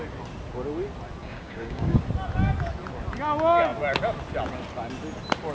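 Indistinct voices calling out across an open ball field, some drawn out, with one sharp crack right at the start and another about five and a half seconds in.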